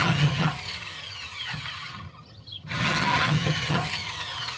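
Corded electric drill with a 3/8-inch bit boring holes through the bottom of a plastic bucket. It runs in two bursts about three seconds apart, and after each the whine falls away as the motor spins down.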